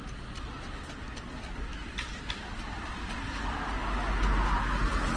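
Street traffic: cars going past on the road, the tyre and engine rumble swelling near the end as a car passes close by.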